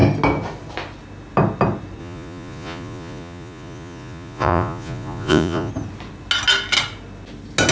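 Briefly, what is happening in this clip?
A metal spoon scooping yogurt from a glass jar and knocking against the jar and a glass pitcher: irregular clinks and taps.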